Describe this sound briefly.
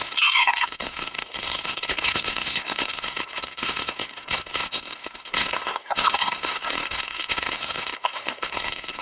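Baking parchment crackling and rustling in a metal baking tray as hands press and stretch shortcrust dough into it: a dense, uneven run of small crackles and taps.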